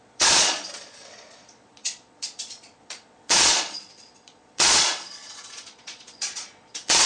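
Crosman AK1 CO2 BB rifle firing on full auto in four loud, short bursts, with the gas blowback action cycling. Lighter sharp clicks and clanks come between the bursts as BBs strike the pellet trap.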